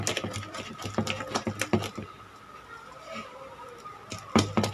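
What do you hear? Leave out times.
Urad dal batter being beaten by hand in a plastic bowl.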